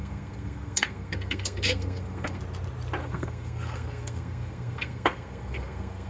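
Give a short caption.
Light metallic clinks and taps of hand tools and fittings against a car's power steering rack as it is worked on from underneath.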